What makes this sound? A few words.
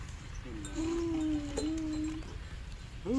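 voice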